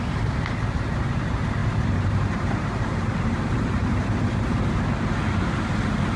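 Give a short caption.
Fire engine's diesel engine running steadily, with a few sharp cracks or knocks at intervals.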